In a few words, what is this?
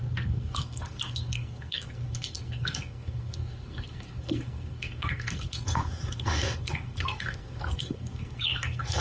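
duckling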